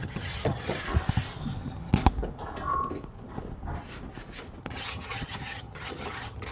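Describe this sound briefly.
A barbecue grate being scrubbed with an abrasive grill-cleaning block, worked back and forth in quick scraping strokes.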